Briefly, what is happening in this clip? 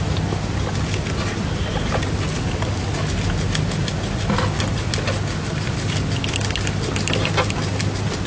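Guinea pig chewing long green corn leaves: a stream of fine crisp crunching clicks.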